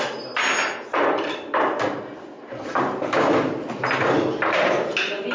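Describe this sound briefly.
AK-74 rifle's steel parts clacking and knocking together as it is stripped and reassembled by hand: a quick, uneven run of sharp metallic clacks.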